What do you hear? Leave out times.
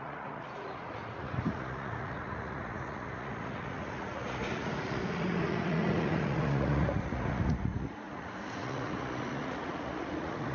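Outdoor traffic noise: a steady hum of vehicle engines.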